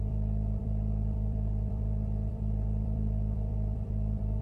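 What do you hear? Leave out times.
BMW M140i's 3.0-litre turbocharged straight-six idling steadily, heard at its tailpipes, with no revs.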